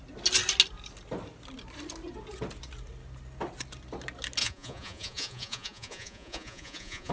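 Scattered soft clicks and rustles of handling as clothes on store racks are browsed through, over a faint low hum of the shop.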